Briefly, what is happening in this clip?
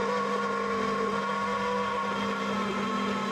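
Key-duplicating machine running, its motor-driven end-mill cutter milling the cuts into a car key blank. A steady whine that wavers slightly in pitch as the cutter works along the blade.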